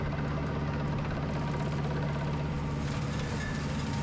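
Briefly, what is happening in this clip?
Compact tractor engine running steadily under heavy load while its mulcher shreds dense, long-established bramble thickets.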